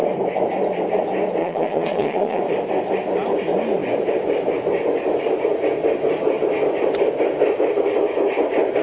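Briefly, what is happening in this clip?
LGB garden-scale model trains running close past on the track: a steady rumble of many metal wheels rolling over the rails, with rapid fine clicking.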